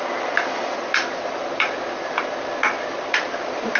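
Wooden spatula knocking against the side of a non-stick wok while it pushes tofu around in thickened sauce: about eight light clicks, roughly two a second.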